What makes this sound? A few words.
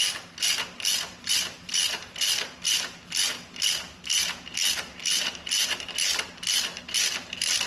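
ratchet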